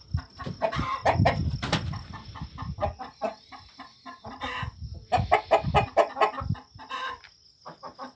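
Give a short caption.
Chickens clucking in rapid runs of calls, again and again.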